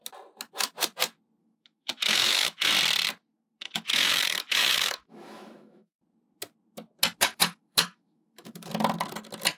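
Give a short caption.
Small magnetic balls clicking as blocks of them snap into place, in quick runs of sharp clicks with short gaps between.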